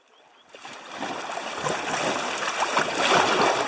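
River water rushing over rocks in a rapid. Nearly silent for about the first second, then the rushing swells and holds steady.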